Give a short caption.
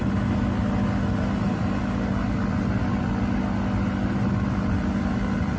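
Microlight trike's engine idling steadily, with no change in pitch, while the aircraft waits on the ground before take-off.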